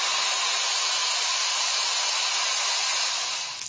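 Steady fizzing hiss of a tablet dissolving in a glass of liquid, fading out near the end.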